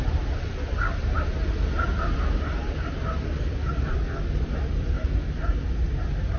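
An animal's short calls repeated several times a second, over a steady low rumble.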